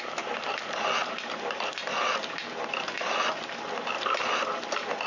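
Metal shaper running and taking cuts in a steel workpiece, its ram stroking back and forth with a repeating mechanical clatter about once a second.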